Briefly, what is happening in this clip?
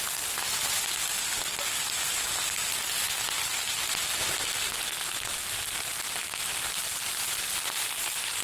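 Strips of pork frying in a steel pan over a camping gas stove: a steady sizzling hiss with many small spattering pops.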